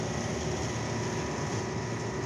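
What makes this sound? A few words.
machinery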